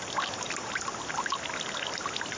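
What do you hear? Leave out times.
Water trickling and gurgling, with many small irregular plinks and splashes.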